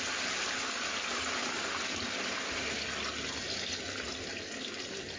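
Hot broth pouring from a measuring jug into a paella pan of frying rice and vegetables, a steady splashing that eases off toward the end as the jug empties.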